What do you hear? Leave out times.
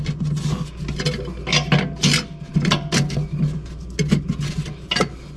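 Low-reverse clutch frictions and steel plates of a 200-4R automatic transmission clicking and clinking against each other and the case as a plate is set down and worked onto the stack by hand.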